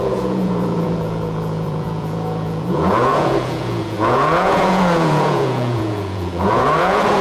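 Subaru WRX's turbocharged flat-four running through a custom stainless mandrel-bent exhaust with a 3-inch Magnaflow resonator and quad tips. It idles for about three seconds, then is revved three times, each rev climbing and falling back.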